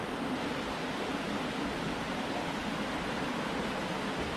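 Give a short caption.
Mountain stream water pouring over a small rocky cascade into a pool, a steady rush.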